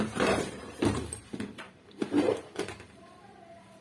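Knocks and clatter of spice containers being picked up and set down on a steel kitchen counter, the loudest about half a second in, then a few lighter taps.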